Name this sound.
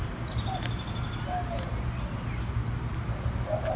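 birds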